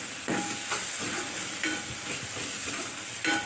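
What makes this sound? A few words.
frying food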